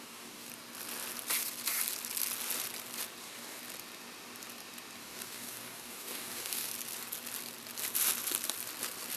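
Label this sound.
bubble wrap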